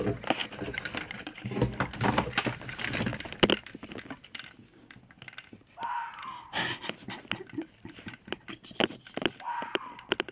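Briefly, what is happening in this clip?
A fox calling at night.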